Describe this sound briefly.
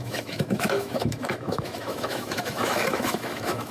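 Close-up handling noise from assembling a PC: many small sharp clicks, taps and scrapes of parts and packaging.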